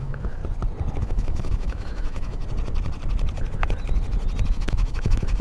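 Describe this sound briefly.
Scandi-grind Mora bushcraft knife shaving feather curls off a stick of wood in rapid scraping strokes.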